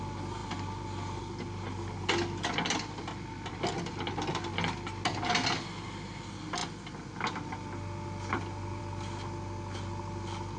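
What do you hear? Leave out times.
JCB 3DX backhoe loader's diesel engine running steadily under load while the backhoe digs a trench, with a thin steady whine coming and going.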